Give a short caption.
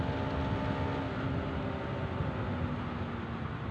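Bajaj Pulsar RS200's single-cylinder engine pulling under acceleration.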